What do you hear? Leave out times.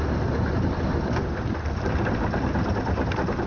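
Sailboat's inboard auxiliary engine running steadily at low speed, an even low chugging.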